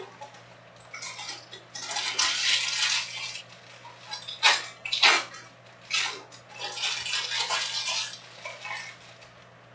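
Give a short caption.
Foil-wrapped trading card packs crinkling as they are handled, with sharp taps as packs are set down onto stacks of packs.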